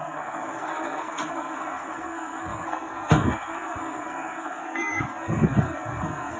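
Microwave oven control panel beeping: three short high beeps as the repaired oven is powered up and its keys are pressed, showing its control board has power. A sharp click about three and a half seconds in and a few low knocks of handling.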